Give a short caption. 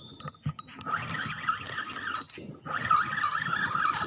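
Spinning reel being cranked in four spurts, its gears whirring, as a fish that has taken the bait is reeled in.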